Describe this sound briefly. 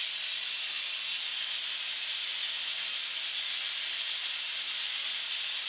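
Air-powered vacuum brake bleeder hissing steadily as it sucks power steering fluid out of the reservoir through a clear tube.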